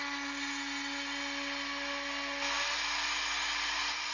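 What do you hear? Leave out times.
HobbyCNC router's spindle running as its bit carves a relief into wood: a steady whine laid over rough cutting noise.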